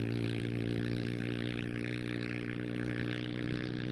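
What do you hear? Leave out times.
Pit bike engine running at a steady pitch.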